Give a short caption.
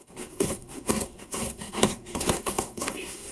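Hands prying and tearing open the heavily glued flaps of a corrugated cardboard box.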